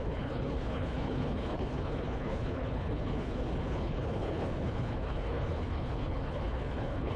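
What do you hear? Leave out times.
Motorcycle riding along at a steady speed, its engine running steadily under heavy wind rumble on the microphone.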